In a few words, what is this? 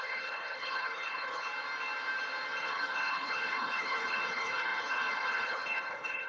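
crossing bell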